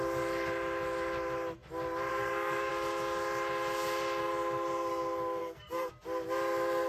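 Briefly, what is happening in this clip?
Three-chime Pennsylvania Railroad–style steam whistle on Strasburg Rail Road steam locomotive No. 89, sounding one steady chord.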